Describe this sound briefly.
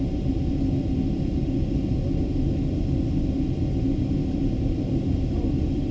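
Steady low rumble and hum of a Boeing 777-200's engines at taxi idle, heard from inside the passenger cabin as the airliner rolls slowly along the ramp.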